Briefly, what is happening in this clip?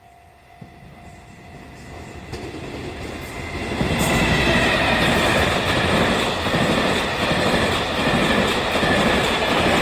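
Freight train hauled by an EF210 electric locomotive passing close by.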